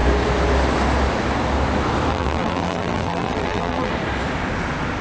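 Steady city road-traffic noise, vehicles running along a nearby street, with a low rumble that eases after about a second and a half.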